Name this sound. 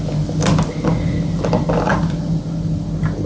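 pencil handling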